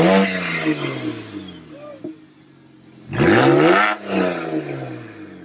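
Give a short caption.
BMW 335is twin-turbo inline-six revved in about five sharp throttle blips, the pitch jumping up and sliding back to idle after each.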